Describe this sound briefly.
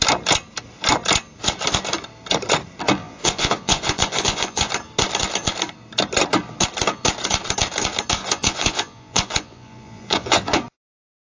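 Manual typewriter typing.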